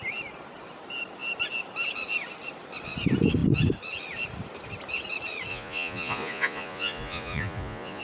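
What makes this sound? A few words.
lapwing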